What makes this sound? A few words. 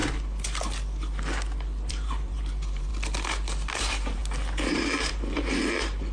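ice chewing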